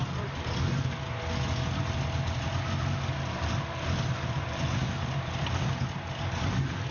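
Twin-turbo 2004 Mustang GT's built two-valve V8 running steadily at idle, with no revving.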